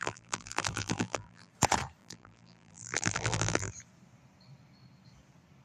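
Irregular clicks and taps from a phone being handled and set into a dashboard mount, with a denser clatter of clicking about two and a half seconds in, then quiet cabin background.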